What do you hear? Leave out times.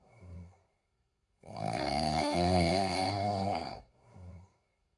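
A cat meme sound clip of a cat making a long, wavering drawn-out sound, which sounds like snoring.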